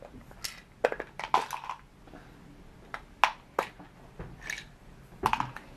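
Scattered light clicks and taps of small toy dinosaur bones being picked out of crumbly dig-kit material on a metal baking tray and dropped into a plastic tub.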